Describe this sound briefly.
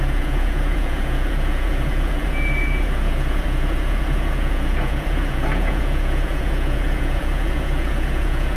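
2011 Ford Mustang's engine idling steadily as the car is brought up to its parking spot, a low, even hum with no change in pitch.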